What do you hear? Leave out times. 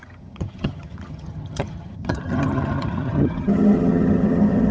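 Knocks and clatter of gear being handled on a bass boat.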